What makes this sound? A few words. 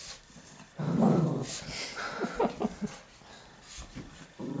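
dog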